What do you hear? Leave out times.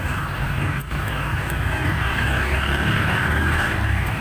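Steady rumble of a running engine.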